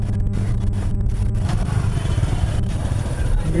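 Motorcycle engine running at low speed as the bike rolls along a dirt lane, a steady low rumble with road and wind noise. A voice calls out near the end.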